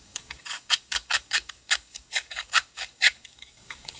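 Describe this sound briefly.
Small metal tool scraping and tapping pressed eyeshadow in a plastic makeup palette.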